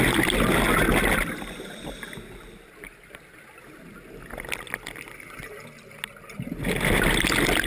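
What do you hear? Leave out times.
Scuba diver breathing through a regulator underwater.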